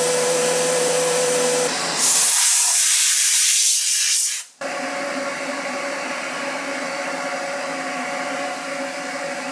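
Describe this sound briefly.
CNC milling machine spindle running with a steady whine, having just come up to speed, as it finishes an aluminium part with a small ball end mill under a mist-coolant spray.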